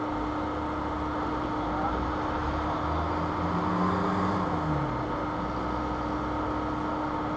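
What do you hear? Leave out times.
Steady hum with a constant tone over outdoor background noise.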